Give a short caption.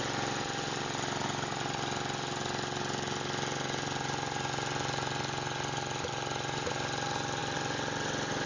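Gravely Commercial 12 walk-behind tractor's engine running steadily through a new muffler, just after starting. It runs well, now that the leaking fuel system has been repaired.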